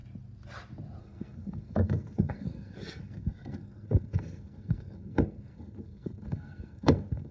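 A hand screwdriver driving a screw into a plastic interior door trim panel: scattered clicks and knocks of the tool against the plastic, the loudest near the end, over a faint steady hum.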